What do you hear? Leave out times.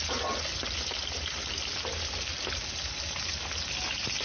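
Pieces of silver carp shallow-frying in hot oil in a metal karahi: a steady sizzle with scattered crackles and pops, over a low steady hum.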